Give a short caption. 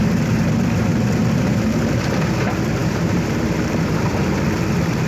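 A JCB backhoe loader's diesel engine runs steadily while the backhoe digs a drain.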